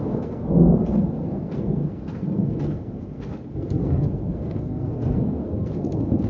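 Loud thunder from a nearby lightning strike. It breaks in suddenly and then rolls on as a low rumble that swells several times.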